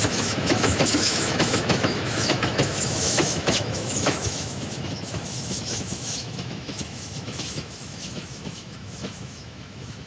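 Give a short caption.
Loaded sugar cane bins of a two-foot-gauge cane tramway train rolling past, steel wheels clattering and clicking over the rail joints.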